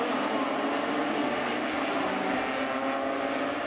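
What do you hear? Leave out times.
A pack of racing Vespa and Lambretta two-stroke scooters at race speed, many engines buzzing together in one layered drone.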